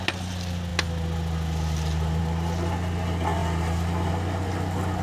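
Escort road roller's diesel engine running steadily as the roller rolls over a gravel sub-base bed. Two sharp clicks come within the first second.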